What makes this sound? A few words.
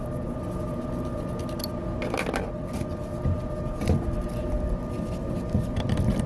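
metal parts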